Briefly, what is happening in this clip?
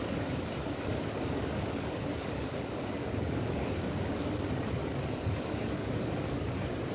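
Strong dust-storm wind blowing steadily through trees and against the microphone, a continuous rushing noise with small gusts.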